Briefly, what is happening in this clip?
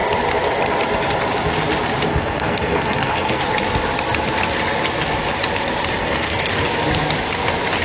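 HO scale model freight train rolling past: the wheels of the freight cars click rapidly over the track.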